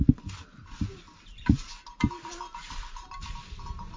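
Bricklaying trowel knocking and scraping on bricks and mortar, with several sharp knocks in the first couple of seconds and lighter clinks between.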